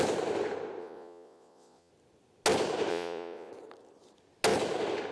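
Rifle fired three times through a jacketed muzzle brake, the shots about two and a half and then two seconds apart, each a sharp crack followed by a long echo fading away over about two seconds.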